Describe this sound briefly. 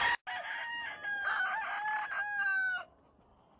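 Several gamefowl roosters crowing one after another and over each other, with clucking between the crows.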